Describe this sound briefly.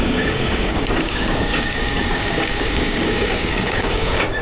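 Instant camera's motor whirring as it pushes out the print.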